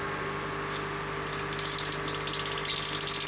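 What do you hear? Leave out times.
Lovebirds in an aviary giving shrill, high chirps in quick clusters again and again.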